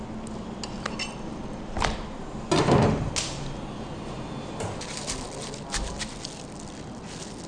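Kitchen knife cutting and cracking through a suckling pig's ribs on a wooden chopping block: a few sharp knocks and cracks, the heaviest about three seconds in, followed by lighter clicking handling noises.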